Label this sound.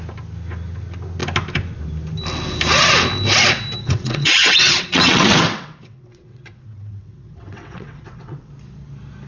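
cordless drill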